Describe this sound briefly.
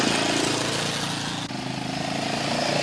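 A child making a motor noise with his voice, a continuous rough 'brrr' that swells and falls, while driving a toy quad bike by hand.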